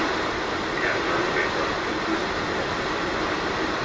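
Ham radio transceiver tuned to 40-metre lower sideband, putting out steady band-noise hiss between transmissions, with a weak, barely readable voice fading in and out.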